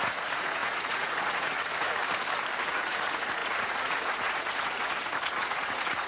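Studio audience applauding steadily, a dense clatter of many hands clapping.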